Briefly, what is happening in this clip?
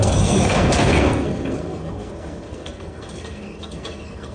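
Manual pallet jack rolling a loaded pallet over concrete and onto a box truck's metal lift gate into the cargo box.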